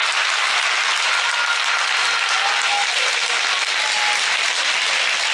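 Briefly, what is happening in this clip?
Spectators in a football stand clapping, a steady, even applause.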